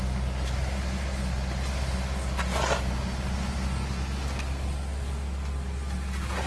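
Kobelco SK50 excavator's diesel engine running steadily under work, with two short harsh sounds about two and a half and six and a half seconds in.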